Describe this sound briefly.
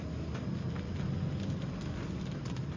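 Car cabin noise while driving on a wet street: a steady low rumble of engine and tyres.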